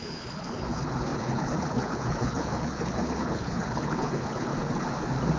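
Shallow rocky river running over stones: a steady loud rushing with a low rumble underneath.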